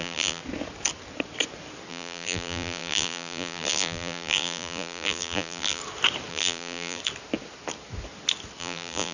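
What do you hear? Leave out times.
Black slate pencil pieces being bitten and chewed right at the microphone: irregular sharp crunches and clicks as the brittle slate breaks between the teeth.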